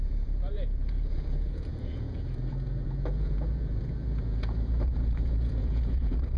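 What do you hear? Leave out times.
Jeep Cherokee XJ's engine pulling at low revs while rock crawling.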